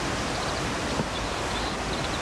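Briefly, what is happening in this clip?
Steady outdoor wind noise: an even rushing hiss with a low rumble.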